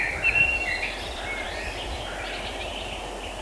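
Forest ambience: a steady soft background hiss with faint songbirds calling, short chirps and whistles, most of them in the first half.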